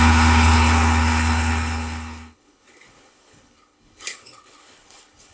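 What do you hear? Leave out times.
Homemade Harwell-type thermomechanical generator, a free-piston Stirling engine, running with a loud steady low hum rich in overtones.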